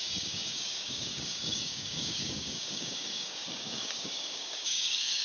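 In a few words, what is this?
steam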